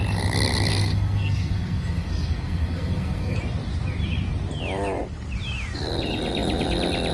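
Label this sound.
opossum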